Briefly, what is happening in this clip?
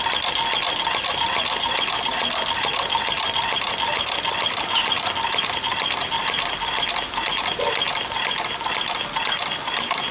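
A small homemade tin-can Stirling engine, heated by tea-lights, running.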